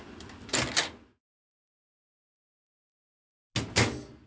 Sound effects > Objects / House appliances
An old 'General Electric' microwave door opening and closing.